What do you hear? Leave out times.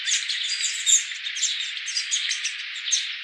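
A dense chorus of small birds chirping and calling over one another, unbroken.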